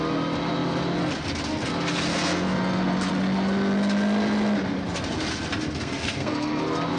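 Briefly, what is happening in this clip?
Rally car engine under hard acceleration, heard from inside the cabin.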